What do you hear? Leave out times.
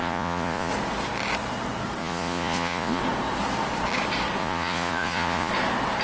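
Metal knitting needles clicking lightly and irregularly as knit stitches are worked.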